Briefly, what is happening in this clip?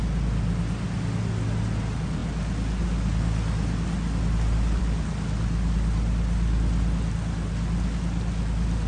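A small sightseeing boat's engine running steadily, a low drone under the hiss of water rushing past the hull.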